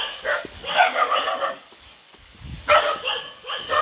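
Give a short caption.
A dog barking in two quick runs of barks.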